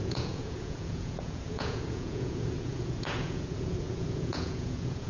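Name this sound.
wire twisting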